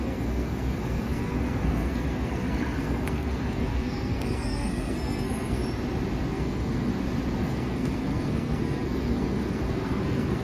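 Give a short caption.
Steady low rumble of traffic and rail noise on an elevated subway platform.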